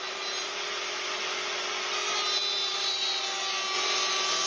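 Router with a straight cutter running steadily and cutting through timber held in a dovetail jig, making the pins of a through dovetail in light left-to-right passes: a steady motor tone under the hiss of cutting wood.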